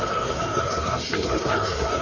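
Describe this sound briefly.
Electrolux LAI17 17 kg top-load washing machine agitating a load of towels in water.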